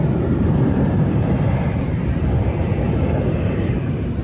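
Low engine rumble of something passing, swelling to its loudest a second or two in and then easing off.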